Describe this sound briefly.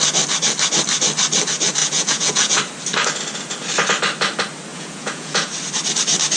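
Brass scale plate of an old spring balance being rubbed fast back and forth by hand against an abrasive: a continuous scratchy rasping.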